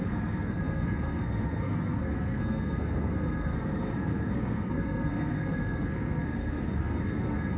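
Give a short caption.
Steady cabin rumble of an Airbus A320-232 climbing out, heard from a window seat over the wing, from its IAE V2527-A5 turbofans and the airflow, with a few steady high tones running through it.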